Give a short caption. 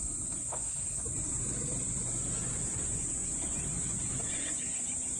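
Steady, high-pitched drone of an insect chorus, with a low rumble underneath.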